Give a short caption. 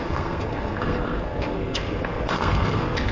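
Badminton rally: sharp racket hits on the shuttlecock and quick footsteps on the court mat.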